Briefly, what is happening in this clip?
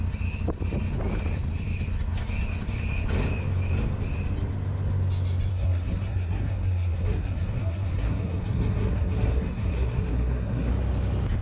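A vehicle engine running steadily.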